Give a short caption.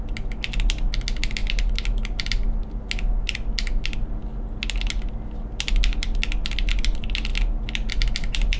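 Typing on an ai03 Altair-X split mechanical keyboard with Gateron Baby Raccoon linear switches in a full polycarbonate plate, with stock springs and GMK keycaps. A fast, steady run of keystrokes broken by a few short pauses.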